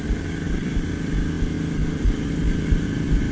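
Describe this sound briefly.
An engine running steadily with a low hum that pulses at a regular rate.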